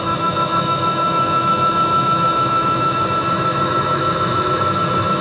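Quick CNC K6100A router running: a steady, high machine whine made of several fixed tones over a low rumble, as the spindle head travels slowly along the gantry.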